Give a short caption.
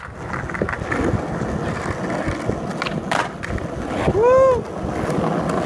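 Skateboard wheels rolling over rough asphalt, with a few sharp clacks of the board.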